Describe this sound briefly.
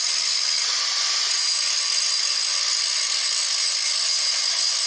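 Angle grinder with a grinding wheel grinding the high-carbon steel of an old metal file, a loud steady high-pitched grinding hiss.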